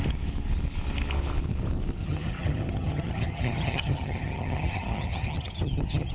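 Beechcraft 76 Duchess light twin flying low overhead, its two piston engines and propellers droning steadily, with wind buffeting the microphone.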